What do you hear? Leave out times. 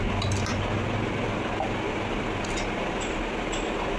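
Scattered light clicks and taps of kitchen utensils and a bottle being handled while homemade cow ghee is filled into the bottle, over a faint steady hiss.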